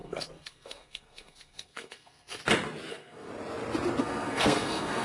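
Fast, even knife chops on a cutting board, about six a second for two and a half seconds, then a single louder knock. After that, a steady background hiss with one more thump near the end.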